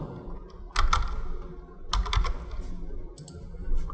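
Computer keyboard keystrokes in a few short clusters: about a second in, a quick run around two seconds, and one more near the end.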